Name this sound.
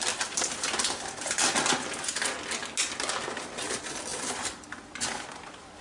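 parchment paper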